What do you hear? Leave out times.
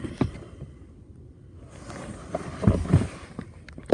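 Handling noise from a phone camera being moved: irregular thumps and rubbing.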